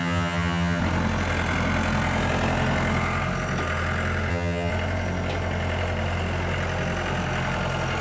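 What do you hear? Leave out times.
Daewoo S55 V mini excavator's diesel engine running steadily while the machine is operated: a continuous low hum whose note dips briefly a few times.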